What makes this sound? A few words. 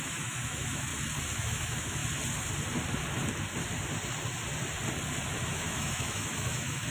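vehicle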